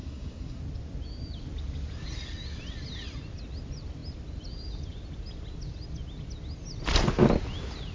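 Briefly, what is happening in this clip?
Small birds chirping and twittering over faint outdoor background noise.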